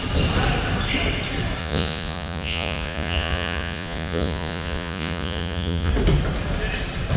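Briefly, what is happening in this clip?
Futsal being played on a hardwood court in a large hall: the ball thudding off feet and the wooden floor, shoes squeaking in short chirps, and players' shouts, all echoing in the hall.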